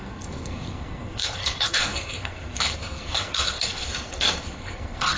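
Hands working through cut onion and green chillies in a steel bowl: a run of short, irregular rustles and scrapes, the loudest near the end.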